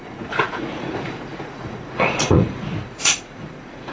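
Small plastic and metal shower-valve repair parts and their packet handled in the hands: faint rustling, a soft knock about two and a half seconds in, and a sharp click just after.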